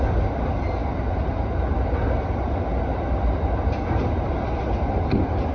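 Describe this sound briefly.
Commuter electric train heard from inside the driver's cab.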